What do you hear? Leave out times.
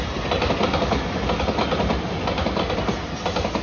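JR Shikoku 8000 series electric limited express train passing at speed.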